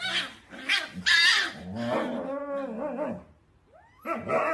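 Husky dogs vocalising: short sharp yelps, then a long wavering whine, and more yelping and whining after a brief lull near the end, as an adult husky mouths its puppies.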